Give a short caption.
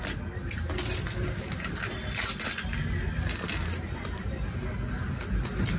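Plastic parts packet crinkling and being torn open by hand, a run of irregular rustles and sharp clicks.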